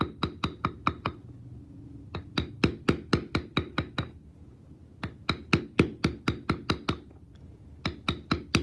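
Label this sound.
leather tooling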